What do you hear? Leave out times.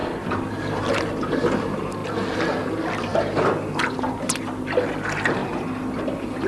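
Water splashing and slapping at the side of a boat as a hooked kingfish churns the surface beside it, with short irregular splashes over a steady low hum.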